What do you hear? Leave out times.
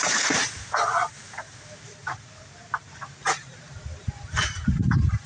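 Irregular sharp cracking and scraping strokes of a long-pole palm sickle (egrek) hacking and pulling at oil palm fronds high in the crown, with rustling of the fronds.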